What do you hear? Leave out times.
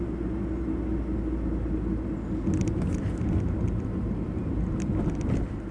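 A car driving steadily, its engine hum and tyre road noise running evenly, with a few short knocks and rattles now and then.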